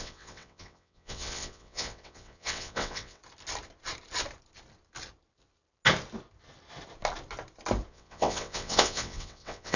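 Trading card boxes and their plastic-wrapped packs being handled and opened by hand: a run of short crinkling and tearing rustles, with a brief pause a little past the middle.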